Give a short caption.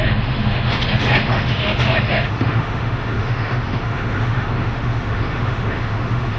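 A steady low mechanical hum throughout.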